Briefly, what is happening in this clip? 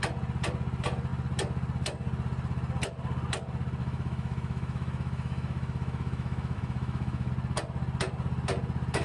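Woodland Mills HM130MAX portable bandsaw mill's engine idling steadily.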